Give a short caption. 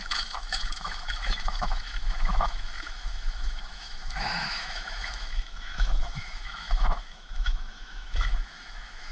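Water sloshing and splashing around mangrove roots as a small hooked snook is lifted out, with scattered knocks and rustles of handling and footing on the logs. A low rumble of wind on the microphone runs underneath.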